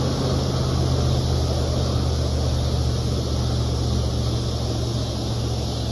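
A steady, low engine drone that holds at an even level throughout.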